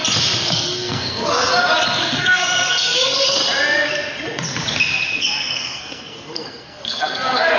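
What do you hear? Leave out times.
Basketball game sounds in an echoing gym: a basketball bouncing on the hardwood floor again and again, amid players' voices calling out.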